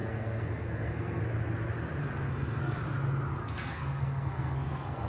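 A motor vehicle's engine running steadily, a low hum with engine noise that shifts slightly in pitch about halfway through.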